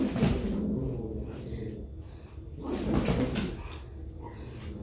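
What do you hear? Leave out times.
Two dogs, a small dog and a husky-type dog, play-fighting over a stuffed toy monkey: dog vocalizations come in bursts.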